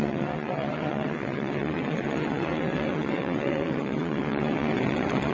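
Loud, steady whooshing drone of large electric fans and air coolers running, with faint voices behind it.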